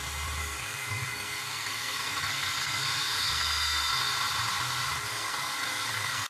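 CNC milling machine at work: the spindle runs with a steady whine while a Fog Buster air-mist coolant nozzle hisses over an end mill cutting into an aluminium pulley. The sound cuts off suddenly near the end.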